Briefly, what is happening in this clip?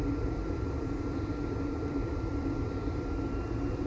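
Steady in-flight cruise noise inside an Airbus A220-300: a low, even rush of airflow and engine noise from its Pratt & Whitney PW1500G geared turbofans.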